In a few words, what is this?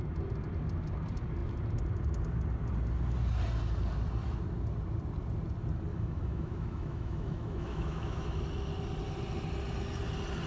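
vehicle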